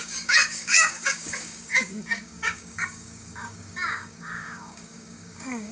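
A toddler squealing and laughing in short, high-pitched calls that bend up and down, with one long falling squeal near the end.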